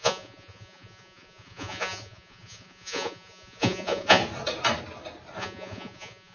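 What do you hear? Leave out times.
Hand tools and clamps knocking and clicking against the sheet-metal body as a radiator support is clamped into position for welding. Scattered sharp clanks.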